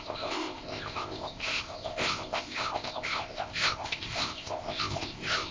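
Chickens clucking, a run of short calls one after another.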